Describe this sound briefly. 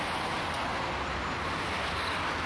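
City street traffic with a 1920s Peter Witt-type tram running on its tracks: a steady rumble of wheels and road noise, with a low motor hum that rises and falls several times.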